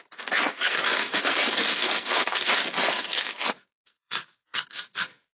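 Handling noise as a nylon tripod carry case is opened and plastic packaging rustles, with a few short rustles and clicks near the end.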